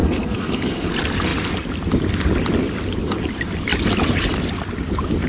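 Kayak paddling on open water: the paddle splashing and dripping in many small irregular splashes, over a low rumble of wind on the microphone.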